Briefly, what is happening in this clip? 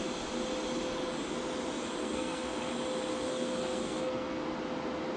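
TIG welding arc tacking a steel travel-limiter bracket.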